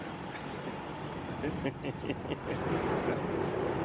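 Steady city street traffic noise, with voices mixed in.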